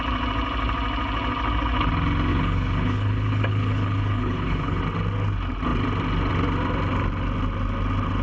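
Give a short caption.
1995 Honda Foreman 400 ATV's single-cylinder four-stroke engine idling.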